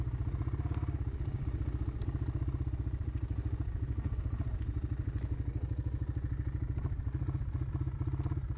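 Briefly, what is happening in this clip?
A loud engine running steadily at a constant speed, a dense low rumble with a rush of noise over it.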